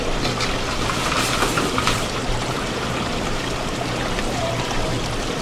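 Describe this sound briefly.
Water pouring and bubbling steadily into an aerated live-fish tank, over a low steady hum.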